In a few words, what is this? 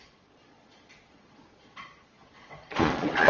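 cat fall and laughter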